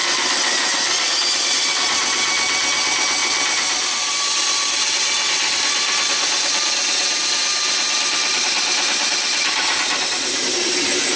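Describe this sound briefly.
Mastercraft benchtop bandsaw with a well-worn metal-cutting blade sawing through 3.2 mm aluminium sheet.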